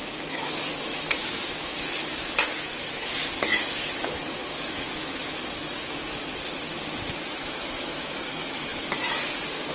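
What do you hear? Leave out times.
Potato and cauliflower sizzling in oil in a steel wok while a steel spoon stirs them, clinking and scraping against the pan a dozen or so times.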